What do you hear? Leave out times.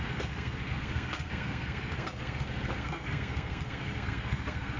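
Band sawmill machinery running steadily, an even low mechanical hum that holds without change throughout.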